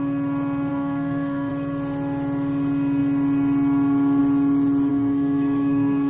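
Haas CNC vertical milling machine's end mill cutting metal under flood coolant: a steady whining tone that sets in abruptly at the start and holds without a break.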